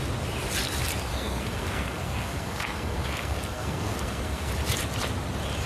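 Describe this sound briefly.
An old plastic credit card scraping scalded slime off a freshwater eel's skin in a few short, separate strokes; the hot-water dip has loosened the slime so it comes away.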